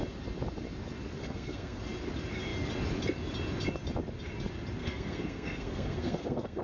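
Freight train of loaded rock hopper cars rolling past: a steady rumble of steel wheels on the rails with irregular clacks as the wheels pass over the track.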